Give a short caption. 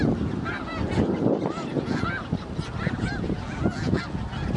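A flock of snow geese calling without a break, with many short honks overlapping one another.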